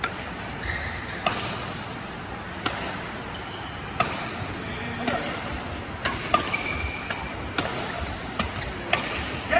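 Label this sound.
badminton racket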